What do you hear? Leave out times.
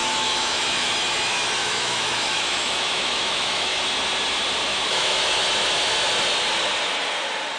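SawStop jobsite table saw running and ripping strips off a wooden board.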